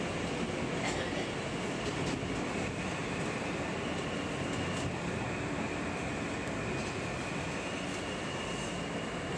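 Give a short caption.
R160A subway train running into a station and braking to a stop: steady rumble of wheels and car body.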